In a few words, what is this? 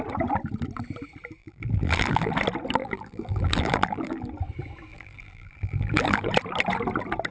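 scuba bubbles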